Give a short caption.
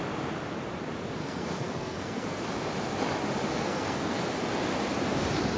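Ocean surf breaking on a sandy beach.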